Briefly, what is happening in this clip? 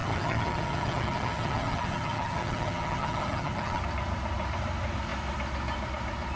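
Shantui DH17 crawler bulldozer's diesel engine running steadily under load as the blade pushes soil, a deep, even engine note with no breaks.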